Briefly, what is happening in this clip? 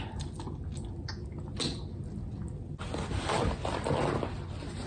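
Close-miked chewing and biting of seafood-boil food, with small wet mouth clicks.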